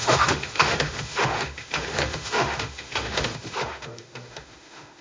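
Hand-worked thatch-mat-making machine clattering, with rapid irregular wooden knocks as thatching reed is fed through and stitched into a mat. The clatter dies away about four seconds in.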